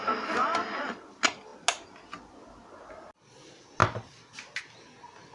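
A small transistor radio's speaker playing a broadcast for about a second and a half, then a few sharp clicks and knocks from hands handling a portable radio's case.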